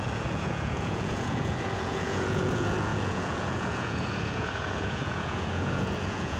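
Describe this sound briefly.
Motorcycle engine running steadily while riding, with wind rushing over the microphone and the sound of road traffic around it.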